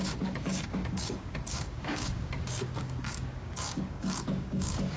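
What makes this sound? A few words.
ratchet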